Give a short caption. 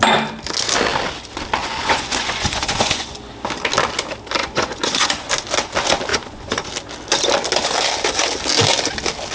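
Plastic cling wrap being pulled, stretched and crinkled over a glass bowl.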